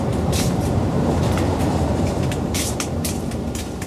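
Leaves and branches brushing against a handheld camera as it pushes through dense foliage, making several short rustles over a steady low rumble.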